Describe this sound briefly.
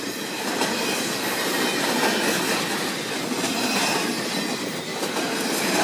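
Double-stack intermodal freight train rolling past steadily: a continuous rumble of steel wheels on rail with fast clickety-clack from the well cars' wheels.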